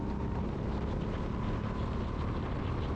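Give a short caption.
Racing kart's engine running hard, heard onboard.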